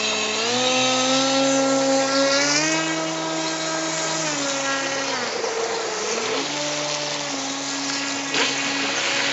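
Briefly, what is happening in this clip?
Electric motor of a radio-controlled model boat whining. Its pitch holds.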